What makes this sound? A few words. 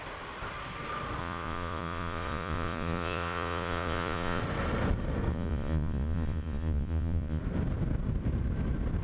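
motorcycle horn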